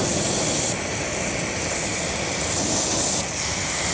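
Pistol-grip garden hose nozzle spraying water into a bucket of car-wash soap, a steady hiss of spray churning up suds. The spray softens about a second in and is briefly louder again around three seconds in.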